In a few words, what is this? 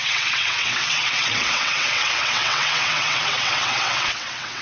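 frying food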